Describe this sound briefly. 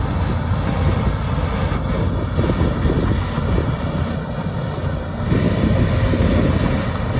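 Shantui DH17 C2 crawler bulldozer's diesel engine running under load as the blade pushes earth, a continuous low drone that swells and eases as it works.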